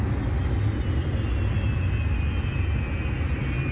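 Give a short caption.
Jet-powered fire truck's twin jet engines running at full blast.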